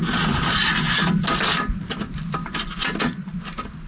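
Rough scraping and rubbing for about two seconds, with a few sharp knocks, two of them close together about three seconds in.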